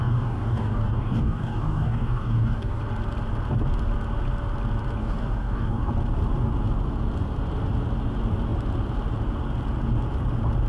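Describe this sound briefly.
Car cruising on a wet highway, heard from inside the cabin: a steady low rumble of engine and road with the hiss of tyres on wet pavement, and a few light ticks scattered through.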